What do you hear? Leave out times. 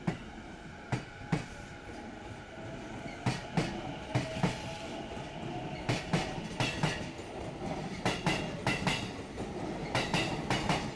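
E233-series electric train pulling away.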